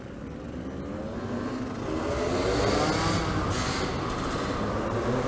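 Off-road motorcycle engine revving up and then easing off again, loudest about two and a half seconds in, over a steady low rumble.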